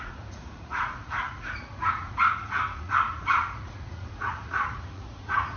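A dog barking repeatedly in a quick run of short barks, pausing briefly about three and a half seconds in before barking again.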